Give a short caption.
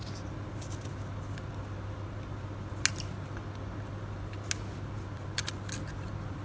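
Sparse small metallic clicks and taps of pliers handling steel fishing hooks on a hand-tied touch-fishing rig.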